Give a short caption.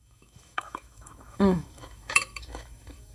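Spoon clicking against a bowl of rice.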